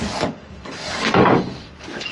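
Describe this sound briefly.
Power saw cutting wood in separate runs.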